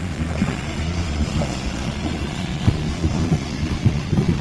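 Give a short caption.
Peppercorn A1 Pacific steam locomotive 60163 Tornado working a passenger train past at close range.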